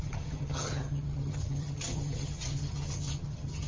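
Gloved hands handling a sealed Panini Immaculate Baseball cardboard box: a few light rustles and a sharp click about two seconds in, over a steady low hum.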